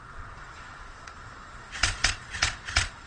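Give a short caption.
Airsoft guns firing.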